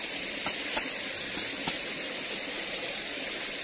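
Shallow stream running steadily over rocks. There are a few short splashes or knocks in the first two seconds as clothes are washed by hand in the water.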